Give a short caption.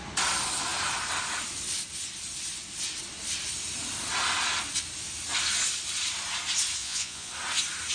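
Compressed-air blow gun hissing in uneven blasts as it blows dust off a car's rear drum-brake backing plate and hub.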